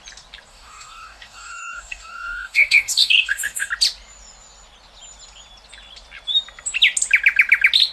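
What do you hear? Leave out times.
Common nightingale singing.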